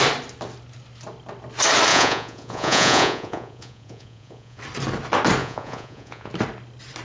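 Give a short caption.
Workshop handling noises on a steel diamond-plate workbench: a string of short scrapes, rustles and knocks as metal parts and welding gear are picked up and set down.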